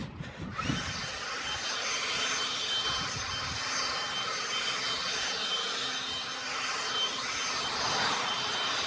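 Handheld leaf blower running steadily at speed with a high whine, blowing grass clippings off a footpath; it starts up about a second in, after a few handling knocks.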